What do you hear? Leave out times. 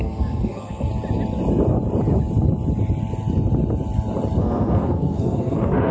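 Wind blowing across the microphone: a loud, steady low rumble.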